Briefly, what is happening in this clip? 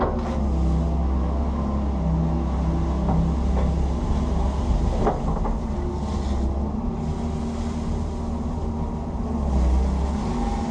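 Komatsu PC160 hydraulic excavator running steadily under digging work, heard from inside the cab: a low engine hum with steady tones that step up and down in pitch as the machine works. A few sharp clunks sound along the way.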